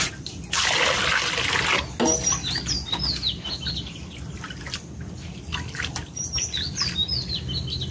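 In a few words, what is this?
pouring water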